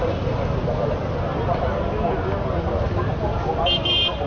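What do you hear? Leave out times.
Busy street-market ambience: many people talking over each other, with the low rumble of traffic.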